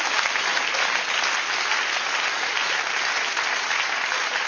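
Studio audience applauding, steady dense clapping mixed with some laughter.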